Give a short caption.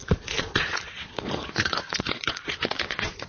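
Close-miked crunching and crackling as a brittle, flaky layered slab is bitten and crushed at the mouth: a dense run of sharp crackles with a few brief pauses.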